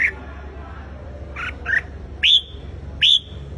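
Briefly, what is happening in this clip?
Red-whiskered bulbul singing.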